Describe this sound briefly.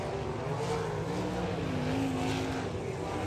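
Several winged sprint cars' V8 engines racing on a dirt oval, their pitches gliding up and down as the cars pass and pull away around the track.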